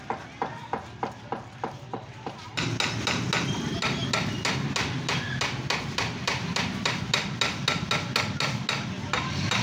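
Hammer tapping repeatedly on a vertical metal earthing pipe, a steady train of sharp metallic strikes several times a second, which becomes faster and louder about two and a half seconds in.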